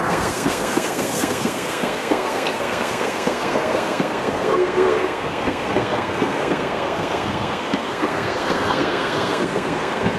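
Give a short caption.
Steam-hauled passenger train rolling past close by.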